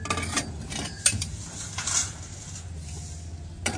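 Irregular metallic clinks and clanks from a hand-cranked plate-rolling machine as its steel lever is worked, the chain and sprocket drive knocking while a steel plate is rolled into a cylinder.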